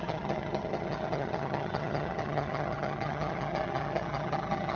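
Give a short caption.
An old, rusted Tomos moped's small two-stroke engine running steadily with a fast, even beat.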